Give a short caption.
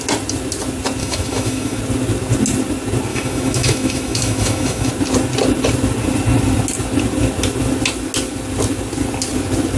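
Small screwdriver backing screws out of an LG Viper phone's rear housing, with light clicks and ticks of metal on metal and handling of the phone.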